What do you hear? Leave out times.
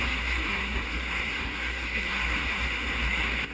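Wind buffeting the microphone over a KTM 990 Adventure's V-twin engine running at low speed, its pitch rising and falling as the bike is ridden up a gravel road.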